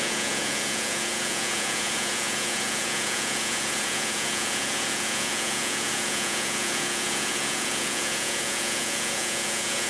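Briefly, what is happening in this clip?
Dremel rotary tool spinning at high speed with its small bit routing a groove in MDF: a steady whine over a constant hiss of cutting.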